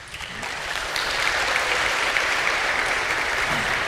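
Church congregation applauding, many hands clapping in a dense, steady patter that swells over the first second or so.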